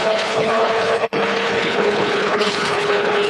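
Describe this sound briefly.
Engines of a pack of FIA GT1 racing cars running through a corner. Many overlapping engine notes rise and fall continuously as the cars brake and accelerate.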